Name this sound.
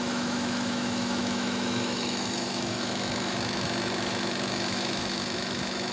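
refrigeration compressor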